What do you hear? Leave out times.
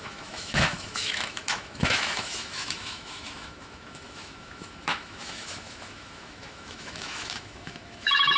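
Paper being grabbed and handled, with a few sharp knocks and rustles.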